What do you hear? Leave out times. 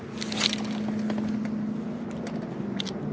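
Boat motor running with a steady hum.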